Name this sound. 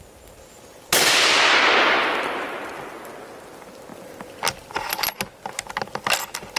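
rifle shot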